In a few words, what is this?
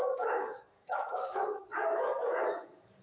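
dog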